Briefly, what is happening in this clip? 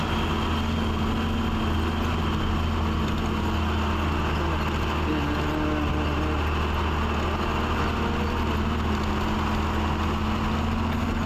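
Truck engine running steadily, a low even drone with no change in revs.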